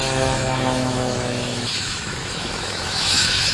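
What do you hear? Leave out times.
Piston engines and propellers of Extra 300 aerobatic monoplanes, a steady droning note that slowly falls in pitch as the aircraft fly overhead.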